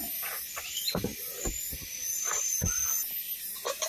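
A handful of sharp knocks and clicks as a soot-blackened kettle and firewood are handled over an open wood fire, the loudest about a second in and just before three seconds. Under them runs a steady high drone of forest insects.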